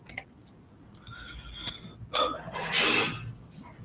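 A quiet pause with a few faint clicks and, about three seconds in, a short breath-like hissing noise close to the microphone, preceded by a brief mouth or throat sound.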